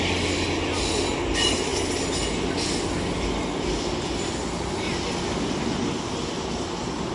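GO Transit bilevel passenger coaches rolling past, with a steady noise of steel wheels on the rails that eases slightly toward the end.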